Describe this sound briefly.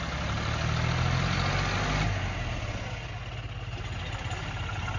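John Deere tractor's diesel engine pulling under load while the tractor rides on its rear wheels in a wheelie.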